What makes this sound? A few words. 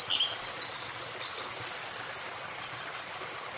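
bird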